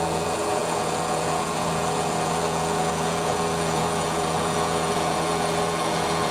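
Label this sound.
milling machine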